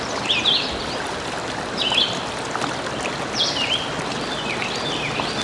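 Little River's rapids running steadily over rocks, with a songbird giving short, high, falling chirps in small groups every second or so.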